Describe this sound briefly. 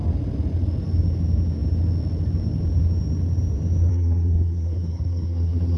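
Turboprop airliner cabin noise during landing: a steady low engine drone with a faint high whine that rises and falls.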